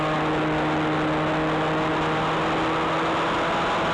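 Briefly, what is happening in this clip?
A model airplane's motor runs very loud and close, heard from a camera strapped to the plane's nose, under a haze of airflow noise.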